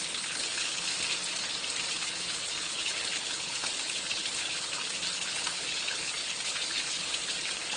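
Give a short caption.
A steady sizzling hiss from a pan on a lit gas burner.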